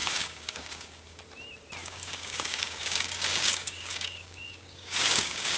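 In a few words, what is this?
loppers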